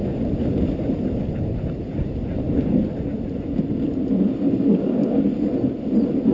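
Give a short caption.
Dogsled runners sliding over a packed snow trail, a steady rumbling scrape.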